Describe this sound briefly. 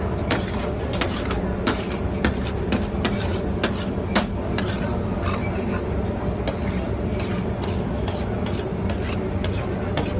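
Metal spatula scraping and clinking on a large flat metal griddle as chunks of meat are stirred and turned.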